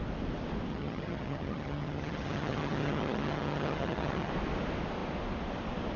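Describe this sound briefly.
Sea waves breaking and washing up a sandy shore, with wind buffeting the microphone.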